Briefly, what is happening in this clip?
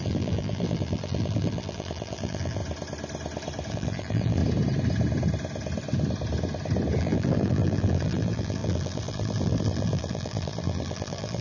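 Fishing boat engine running steadily at low revs, a dense even pulsing with slow swells in the low rumble.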